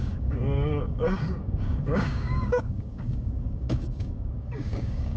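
Groggy, slurred vocal sounds from a young man just out of wisdom teeth surgery, over the steady low rumble of road noise inside a moving car. There is a sharp click about four seconds in.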